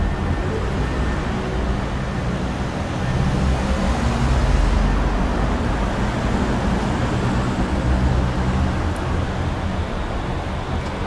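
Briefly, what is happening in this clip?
City street traffic.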